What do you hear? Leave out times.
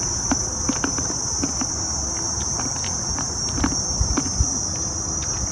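Steady, high-pitched drone of forest insects, with scattered light clicks and taps.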